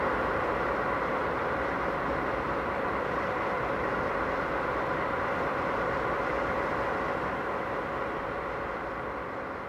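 DD51 diesel-hydraulic locomotive's twin V12 diesel engines running steadily with a constant whine, fading out near the end.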